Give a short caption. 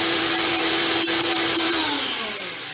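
Single-serve personal blender running in two goes.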